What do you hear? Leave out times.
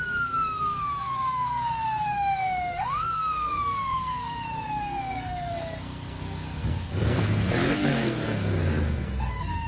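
Emergency-vehicle siren wailing in long sweeps, each climbing quickly and sliding slowly down.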